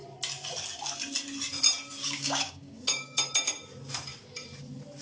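Metal spoon stirring a thin liquid in a glass bowl, clinking against the glass: a clink about two seconds in, then a quick run of ringing clinks a second later.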